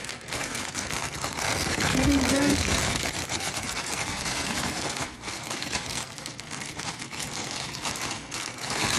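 Vanilla wafer cookies being crushed by hand inside a plastic bag: continuous crinkling of the bag with crunching of the cookies, easing off about five seconds in and picking up again near the end.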